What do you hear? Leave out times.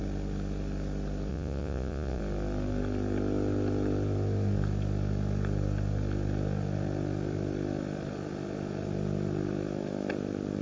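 A vehicle engine runs steadily while driving, heard from inside the vehicle, its pitch drifting slowly up and down.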